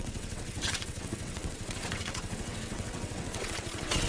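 Foam-dart blasters firing in a fast, rattling volley that gets louder about four seconds in.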